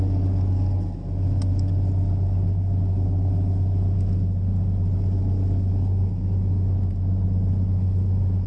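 Fishing charter boat's engine running steadily under way, a loud, even low hum, with a couple of light clicks near the start and about a second in.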